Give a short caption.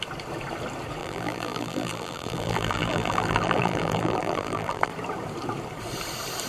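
Scuba regulator breathing heard underwater.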